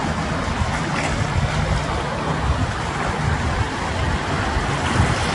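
Small waves lapping at a sandy, rocky shoreline, with wind buffeting the microphone in a steady low rumble.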